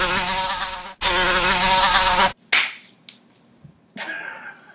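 A flying insect buzzing loudly right at the microphone, a wavering drone that breaks off briefly about a second in and then stops after about two and a half seconds. A single sharp click follows shortly after.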